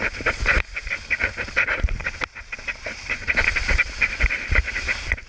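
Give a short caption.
Skis hissing and scraping over soft spring snow on a downhill run, with wind rumbling on the microphone and frequent knocks from bumps in the snow.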